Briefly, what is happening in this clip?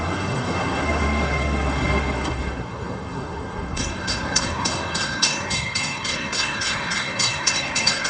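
Low traffic rumble at a grade crossing.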